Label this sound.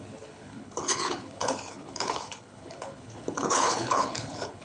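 ladle stirring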